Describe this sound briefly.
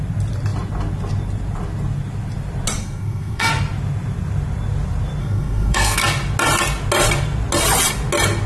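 Steel ladle stirring a simmering vegetable curry in a pan.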